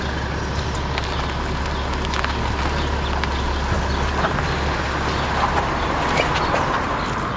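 A small car's engine running steadily as the car pulls away from the curb, fading near the end.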